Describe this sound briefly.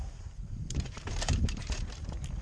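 Downhill mountain bike riding over a rocky dirt trail, heard from a helmet camera: a steady low wind rumble on the microphone with rapid rattling clicks and knocks from the bike and tyres over stones and roots.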